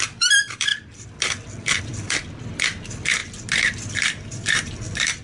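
Hand pepper mill being twisted over a bowl, grinding peppercorns in a run of short crunchy strokes about two a second, with a few squeaky chirps at the start.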